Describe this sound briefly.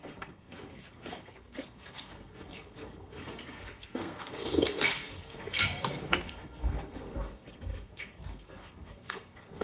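Two people eating mushroom porridge: slurping from spoons and chewing, with spoons clinking against ceramic bowls. There are many short clicks and smacks.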